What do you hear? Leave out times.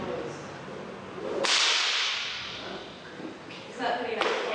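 A whip lashing in a room: several sharp cracks.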